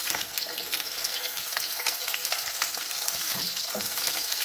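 Bottle gourd leaf parcels stuffed with egg and cheese frying in shallow oil in a nonstick pan: a steady crackling sizzle, with a spatula moving them now and then.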